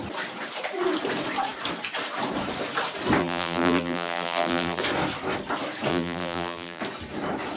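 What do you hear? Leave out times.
Water sloshing and splashing in a full bathtub as a person in snorkel gear moves while lying submerged in it.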